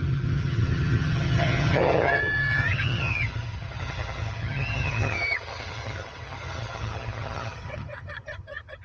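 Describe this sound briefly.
Train passing at close range.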